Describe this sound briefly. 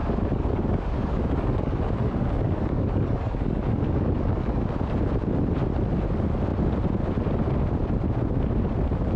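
Steady wind rumbling on the microphone aboard a boat under way, over the rush of the sea churned up alongside.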